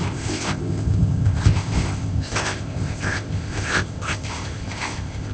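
A series of short scrapes and rustles, under a second apart, over a steady low hum.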